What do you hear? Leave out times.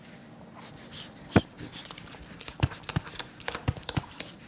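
Hand work on a glued carpet seam: the pile is rubbed and pressed down by hand and with a small hand seam roller, giving a scratchy rubbing with many irregular sharp clicks and taps.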